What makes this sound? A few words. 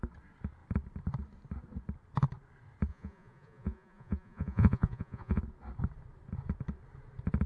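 bicycle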